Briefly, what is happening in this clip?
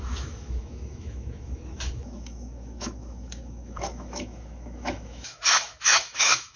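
Hand work on a camera bellows pattern: a knife scoring dark card along a steel rule, and strips of painter's tape being torn off and pressed down, in short irregular scrapes and rips.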